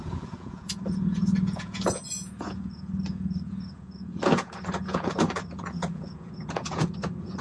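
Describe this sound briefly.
Scattered clicks, knocks and rustles of gear being handled in a light aircraft's cabin, over a steady low hum.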